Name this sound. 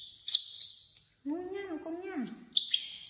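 monkey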